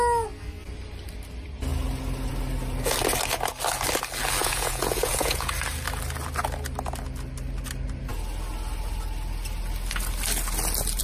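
Car tyre rolling over and crushing something crunchy, a dense run of cracking and crackling for about two seconds, over the steady low hum of the car's engine; a shorter burst of crunching comes near the end.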